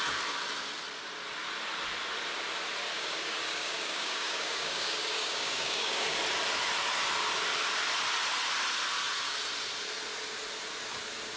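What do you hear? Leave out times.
Lionel model train running along its track, the wheels rumbling on the rails.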